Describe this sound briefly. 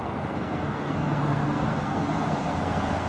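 A road vehicle going by.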